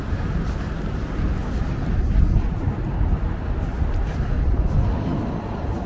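Road traffic on a busy city avenue: a continuous low rumble of engines and tyres that swells as vehicles pass, about two seconds in and again about four and a half seconds in. Two brief high-pitched chirps sound just after a second in.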